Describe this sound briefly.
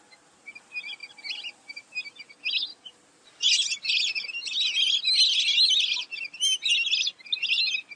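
Fulvous whistling ducks calling with high, squeaky whistles.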